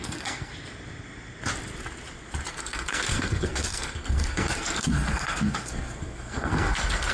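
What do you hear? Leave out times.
A cat at play: scattered light taps and scratches of paws and claws, with several louder bursts of rustling and scuffling.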